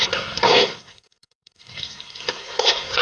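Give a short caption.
Sliced garlic and onion sautéing in a thin aluminium wok: a faint frying sizzle, with a metal spoon scraping and clinking against the pan as they are stirred. The sound drops out abruptly a few times.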